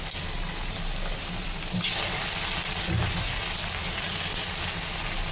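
Lauki and besan kofta balls frying in hot oil in a steel kadhai on a low flame, a steady sizzle. About one and a half seconds in, another kofta drops into the oil and the sizzle flares up loudly, then settles; a soft knock follows a second later.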